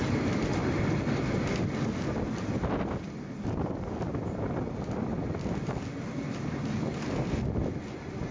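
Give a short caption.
Street tram running on its rails.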